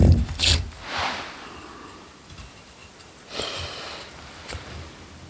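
Knife blade of a Bahco 2449 wrecking knife shaving a split wooden stick into a feather stick: a few dull knocks of the wood on the wooden floor at the start, then short scraping strokes of the blade along the grain, one just under half a second in and another about three and a half seconds in.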